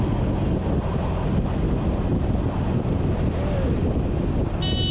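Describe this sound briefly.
Wind and road noise on a motorcycle rider's camera while riding.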